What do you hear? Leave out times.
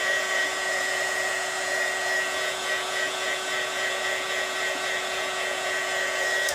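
Small handheld electric heat gun blowing steadily, a fan-motor whine over the rush of air.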